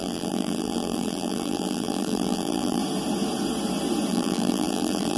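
Steady underwater background noise from a hydrophone recording: an even, low rushing hiss with no distinct knocks or calls.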